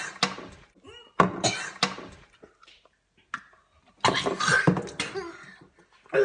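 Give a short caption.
Boys coughing and gagging in four loud fits, a reaction to the taste of chewed fish-oil capsules.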